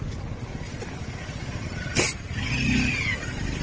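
Low, steady rumble of motorcycles and street traffic, with one sharp click about halfway through.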